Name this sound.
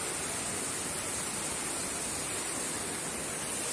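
flowing water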